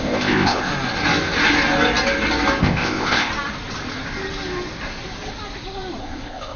Anren Street, Shanghai - soundwalk
Walking inside the old neighborhoods, Binaural recording, Zoom H6+ Soundman OKM II
Shanghai, China, 25 November 2013, ~15:00